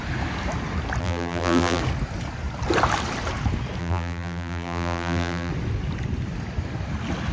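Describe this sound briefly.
Ocean surf washing in, with wind buffeting the microphone as a steady low rumble.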